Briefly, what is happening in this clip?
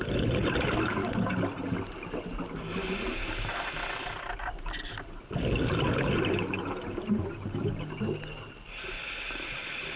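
Scuba diver breathing through a regulator underwater.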